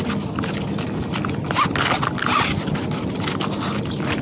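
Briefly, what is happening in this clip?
A bag's strap being worked through its buckle by hand: faint scrapes and rustling with a few small clicks.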